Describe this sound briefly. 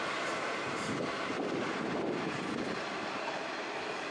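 V/Line passenger carriages rolling away on the rails behind an N class diesel locomotive, a steady rumble that slowly fades as the train recedes.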